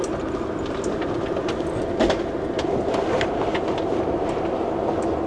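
Camper van creeping over a gravel lot, heard from inside the cab: a steady engine hum with scattered clicks and rattles, and one sharper knock about two seconds in.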